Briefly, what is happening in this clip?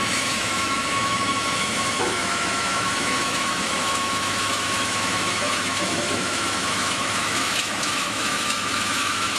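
Double-blade automated circular sawmill running.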